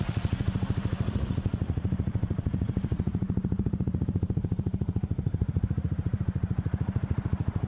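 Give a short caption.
Yamaha Aerox 155 scooter's single-cylinder engine idling through an aftermarket TRC Power Pipe exhaust, whose large outlet makes it somewhat loud.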